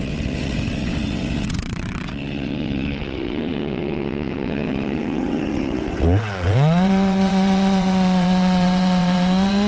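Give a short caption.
Stihl two-stroke chainsaw running for the whole stretch.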